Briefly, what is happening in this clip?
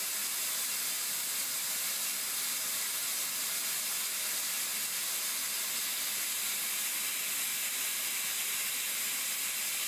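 CNC lathe turning a part under coolant spray: a steady, loud hiss.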